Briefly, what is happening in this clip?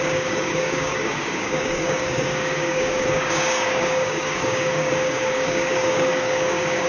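High-velocity pet grooming dryer (force blower) running steadily, with air rushing from its hose and a constant motor whine.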